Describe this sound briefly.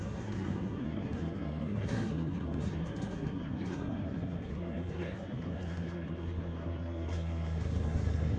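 Bus engine heard from inside the passenger cabin, pulling away hard from a stop.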